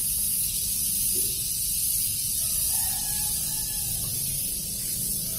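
Steady high-pitched background hiss with a faint low hum beneath it; the kittens' play on the tiles makes no clear sound of its own.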